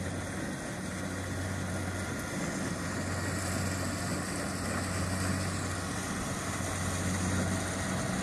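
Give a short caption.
Kubota rice combine harvester running under load as it cuts rice: a steady diesel engine drone with the clatter and whir of the header and threshing mechanism, growing gradually louder as the machine comes closer.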